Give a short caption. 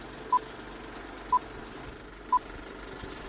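Old film-leader countdown effect: the steady rattle, hiss and crackle of a film projector and worn film.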